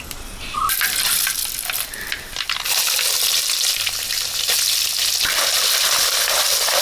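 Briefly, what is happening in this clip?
Coconut pieces sizzling in hot oil in a clay pot, stirred and scraped with a spatula. A few scraping clicks come first as spice powder is scraped out of a metal pan.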